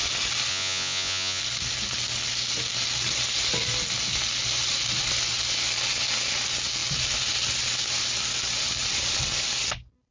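Food sizzling steadily as it fries in a hot pan; the sizzle cuts off suddenly near the end.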